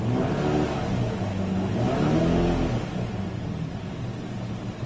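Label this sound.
outboard motor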